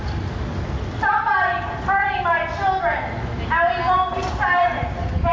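A voice speaking in short, high-pitched phrases at some distance, too far off to make out, over a low steady rumble of outdoor background noise.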